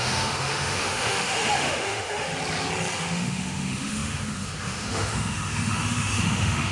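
Engines of several full-size demolition derby cars running and revving on a dirt track, their pitch rising and falling.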